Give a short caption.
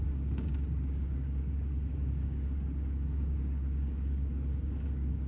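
Scania Irizar Intercentury 12.32 coach heard from inside the passenger cabin while cruising: a steady, loud low engine and road drone, with a few brief faint hisses.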